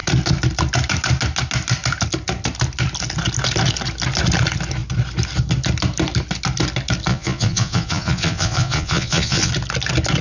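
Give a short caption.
Wire whisk beating raw eggs in a bowl: a fast, steady clicking of the tines against the bowl with a liquid sloshing, pausing briefly a couple of times.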